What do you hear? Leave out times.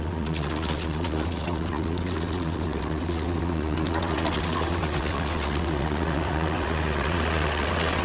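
Takeuchi TL250 compact track loader's diesel engine running at a steady high throttle, with its hydraulic brush cutter spinning while it mows wet brush.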